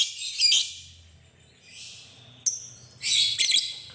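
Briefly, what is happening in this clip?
Lovebird chattering in repeated shrill, rapid bursts, the 'ngekek' chatter that lovebird keepers train for.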